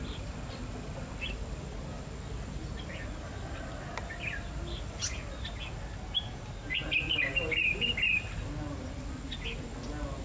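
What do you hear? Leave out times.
Red-whiskered bulbul singing short phrases of a few quick chirpy notes.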